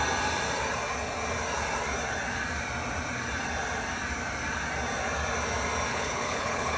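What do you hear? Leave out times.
Electric heat gun running: a steady rush of blown air with a motor whine that wavers in pitch as the gun is moved.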